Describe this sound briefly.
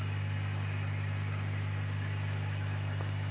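Steady low hum of running aquarium equipment, such as a pump or filter, over a faint hiss.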